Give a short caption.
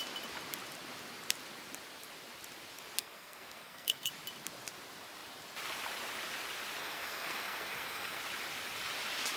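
Wood campfire crackling, with irregular sharp snaps and pops.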